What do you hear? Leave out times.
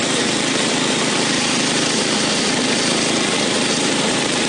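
Bolens garden tractor engine running steadily while the tractor is driven along.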